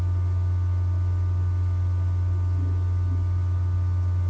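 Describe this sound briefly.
Steady low electrical hum with faint higher buzzing tones above it, from the recording setup, broken by a few soft clicks.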